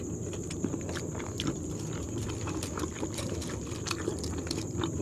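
People eating with their hands: chewing, lip smacks and fingers picking at grilled fish and rice, heard as many small irregular clicks and wet ticks. A faint steady high-pitched whine runs underneath.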